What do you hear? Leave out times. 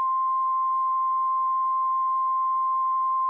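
Steady 1 kHz line-up test tone accompanying SMPTE colour bars on a videotape.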